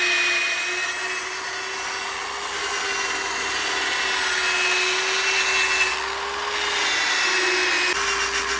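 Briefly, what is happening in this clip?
Handheld electric rotary polisher whining steadily as its buffing pad works rubbing compound into a tractor's painted body panel. The motor's pitch shifts a few times as pressure on the pad changes.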